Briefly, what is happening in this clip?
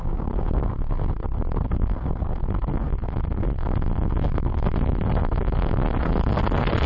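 Loud, steady low rumble of a car moving in traffic, engine and road noise heard from inside the vehicle.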